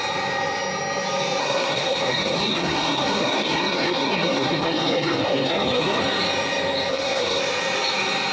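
Kirby G4 upright vacuum cleaner running steadily as it is pushed over a carpet, its motor and 10-blade aluminum fan giving a high whine over the rush of air. It grows a little louder for a couple of seconds midway.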